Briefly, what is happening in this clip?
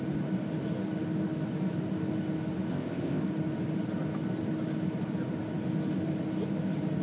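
Steady cabin hum heard inside a Boeing 757-200 on the ground before takeoff, with a constant low drone tone and no change in level.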